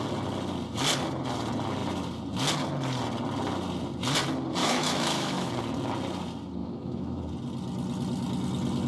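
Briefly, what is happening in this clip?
An LS1 V8 in a swapped Mazda RX-7 idles through its new dual exhaust.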